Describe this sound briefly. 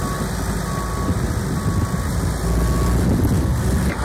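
Diesel engine of a Cat hydraulic excavator running under load as it digs and moves soil.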